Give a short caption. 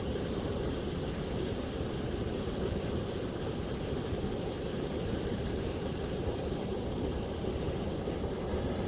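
Steady rush of flowing water.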